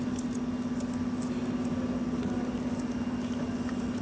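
A steady low electrical hum, with a few faint light clicks as wires are fitted to an amplifier's speaker terminals.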